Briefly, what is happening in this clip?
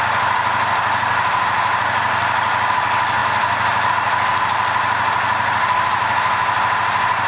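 Buell 1125CR's liquid-cooled Rotax 1125 cc V-twin idling steadily.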